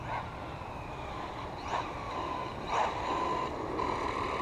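Arrma Typhon BLX 3S RC buggy driving back slowly on asphalt: its brushless 3200Kv motor gives a steady high whine that comes in about three seconds in, with a few short clicks before it.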